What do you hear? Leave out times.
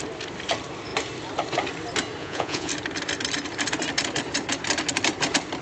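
Rapid metallic clicking and clinking as workers fit and tighten the clamps of a hydraulic rail tensor on a cut rail.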